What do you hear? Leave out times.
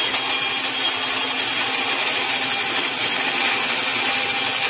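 Drill press running a large hole saw into a round wooden piling.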